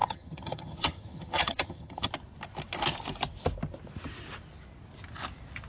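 Plastic fold-out cup holder on a Subaru Forester's rear centre console being handled and pushed shut: a string of sharp plastic clicks and clacks, the loudest about one, one and a half and three seconds in.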